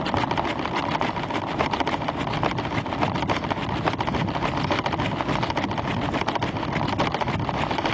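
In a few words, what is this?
wind noise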